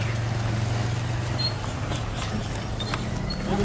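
Roadside street ambience: a low vehicle engine hum that fades out about halfway through, with a few faint short bird chirps and light clicks.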